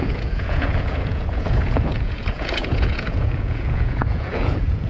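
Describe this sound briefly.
Wind buffeting the microphone over the low rumble of a mountain bike rolling on a dirt trail, with irregular sharp clatters from the bike.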